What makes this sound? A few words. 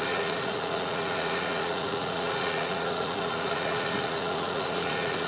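hum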